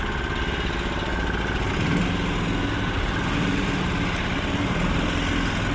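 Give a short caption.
Small engine of a karakat, a home-built off-road vehicle on low-pressure tyres, running steadily under way.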